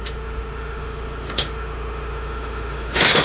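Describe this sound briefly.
Metal hand tools clicking and clinking on the ATV's steel frame and electric-drive parts, over a steady low hum.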